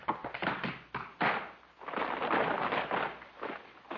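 Tap shoes striking a wooden deck in an unaccompanied solo tap dance: quick runs of taps and heavier stamps, the loudest stamp about one and a half seconds in and another at the end, with a stretch in the middle where the taps run together.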